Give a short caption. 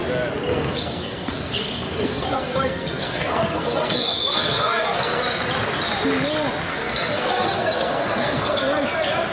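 Basketball being dribbled and bounced on a hardwood gym floor, short sharp knocks scattered all through, under indistinct shouts and chatter from players and onlookers, echoing in a large gym.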